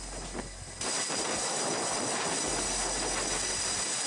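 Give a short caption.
Jet engines running on a carrier flight deck.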